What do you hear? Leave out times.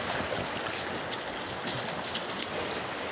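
Steady rushing of a nearby river mixed with wind buffeting the microphone.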